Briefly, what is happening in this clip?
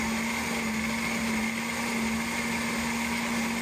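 Countertop blender running steadily, puréeing chopped whole lemons with water and sugar.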